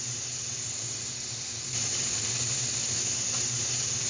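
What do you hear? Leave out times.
Steady hiss of compressed air through an airbrush as acetone is flushed out of it.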